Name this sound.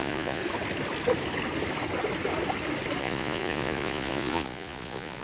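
stream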